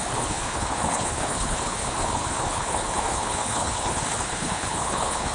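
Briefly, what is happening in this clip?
Steady open-air background hiss with a low rumble underneath, with no distinct events.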